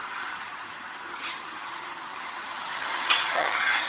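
Hand work on a van's rear brake caliper: a brake hose fitting is tightened into it, heard as faint scraping and handling over a steady background hiss, with one sharp click a little over three seconds in.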